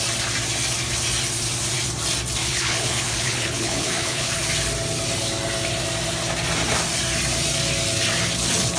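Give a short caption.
Water spraying steadily from a handheld dog-bathing sprayer onto a wet dog's coat and the floor of a stainless steel grooming tub, with a steady low hum underneath.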